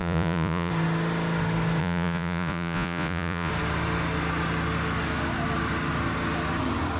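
Modified off-road 4x4's engine held at high revs as it strains through deep mud, a steady, loud engine note with a shift in its low rumble about three and a half seconds in.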